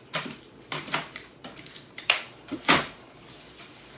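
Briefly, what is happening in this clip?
Cardboard box being cut and pulled open: about half a dozen sharp cracks and scrapes of cardboard and tape.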